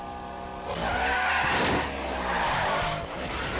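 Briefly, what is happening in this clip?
Mitsubishi Lancer Evolution VII and Eclipse Spyder film cars racing with their engines running at high revs.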